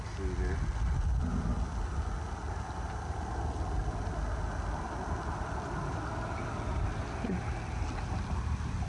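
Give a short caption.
Outdoor riverbank ambience: low wind rumble on the microphone under a steady, even hiss.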